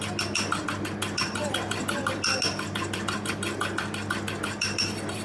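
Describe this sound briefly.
Metal utensil beating against a ceramic bowl: rapid clinking and scraping in quick runs as instant coffee, sugar and water are whipped by hand for dalgona coffee, the mix not yet frothing. A low steady hum runs underneath.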